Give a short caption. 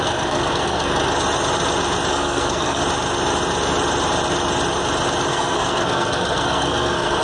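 Refrigerant hissing steadily as it is vented out of a car's AC system through a manifold gauge set, purging the old charge before a refill. The car's engine idles underneath.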